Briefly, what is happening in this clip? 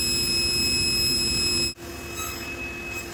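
Table saw running with no cut being made, a steady hum with a constant high whine.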